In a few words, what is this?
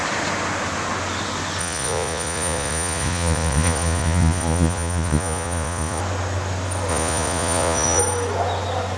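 vehicle engine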